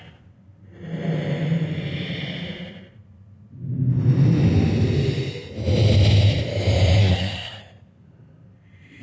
I made disgusting noises with my mouth to sound like a monster and did some pitch lowering and what not.
grrroooahhhhsuuguhhhh aaaaaaauhhh ggghhuuhaaa *monster for "use the sound file for whatever you want"